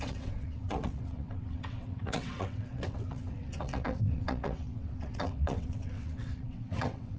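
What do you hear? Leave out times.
Manual Logan metal lathe being worked on a brass saxophone neck tenon: a steady low hum.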